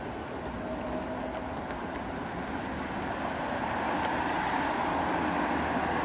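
Street traffic noise, swelling over the last few seconds as a car drives past close by.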